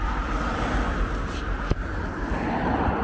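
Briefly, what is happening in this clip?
Outdoor road traffic noise: vehicles passing in a steady wash, over a continuous low rumble.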